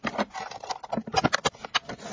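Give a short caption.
Handling of a metal rice tray and a plastic lunch-box container on a tabletop: scraping and clattering of metal and plastic.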